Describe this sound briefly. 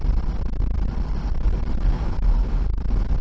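Car driving along a road, heard from inside the car: a loud, steady low rumble of road and engine noise.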